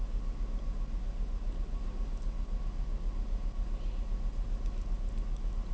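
Steady low machinery hum with a fast, even pulse in its loudness and no distinct events.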